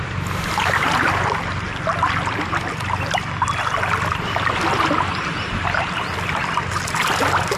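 Small waves lapping and trickling over a shallow coral flat, in many small splashes and gurgles, over a steady low rumble.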